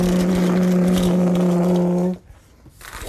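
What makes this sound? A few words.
motor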